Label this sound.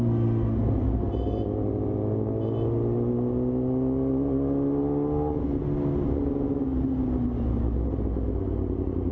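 motorcycle engine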